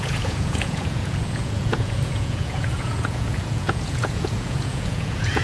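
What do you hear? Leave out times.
Pond water splashing and lapping as macaques swim through it, with many small splashes and drips over a steady low hum.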